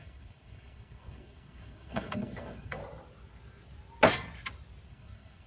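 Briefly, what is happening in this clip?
Cut branches knocking and clattering as they are dropped onto a pile of branches.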